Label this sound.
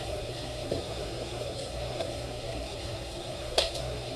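computer keyboard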